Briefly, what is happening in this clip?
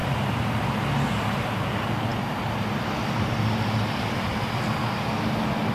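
Steady traffic noise, with a low engine hum underneath.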